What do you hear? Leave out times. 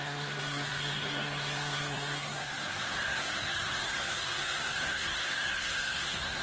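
Pressure washer with a foam cannon spraying snow foam onto a car: a steady hiss of spray whose tone shifts and sweeps as the nozzle moves across the body, with a steady low hum underneath.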